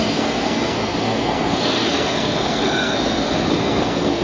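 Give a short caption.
New York City subway train running along an underground station platform: a steady loud rumble of steel wheels on rail.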